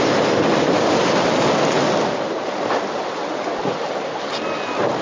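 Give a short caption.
Rushing water and surf from powerboats' wakes in rough inlet water, with wind on the microphone and the steady drone of boat engines.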